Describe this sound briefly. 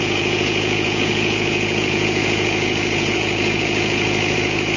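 Tractor-driven mobile sawmill running, the tractor engine holding a steady speed while it drives the saw blade through a thick log.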